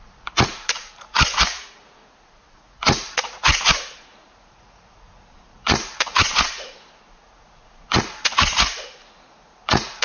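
Airsoft pump-action shotgun being fired repeatedly, each sharp shot followed by the quick clack-clack of the pump being racked. There are about six such clusters, roughly two seconds apart.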